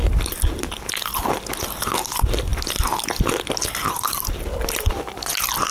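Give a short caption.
Close-miked crunching and chewing of hard, dry clay chunks in the mouth.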